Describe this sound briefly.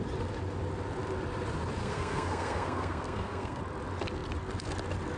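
Wind and road rush on the microphone of a camera mounted on a moving road bike at around 20–28 km/h, a steady low rumble with scattered small clicks and knocks.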